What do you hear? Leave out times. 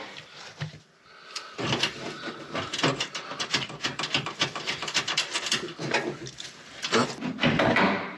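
Repeated knocks, clicks and clatter of hard objects being handled and moved about.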